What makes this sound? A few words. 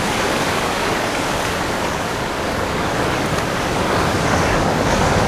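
ocean surf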